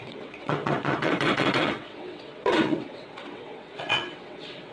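A wooden spoon knocked against the rim of a metal cooking pan in a quick run of about eight taps. Then a glass pot lid with a steel rim clanks down onto the pan, followed by a lighter ringing clink, covering the beef karahi to simmer on low heat.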